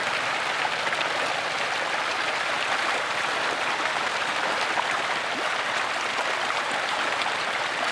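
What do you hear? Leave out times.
A dense shoal of young hybrid magur catfish thrashing and splashing at the pond's surface as they feed, a steady, unbroken patter of churning water.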